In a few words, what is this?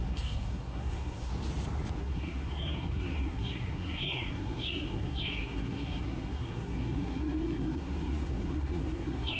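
bird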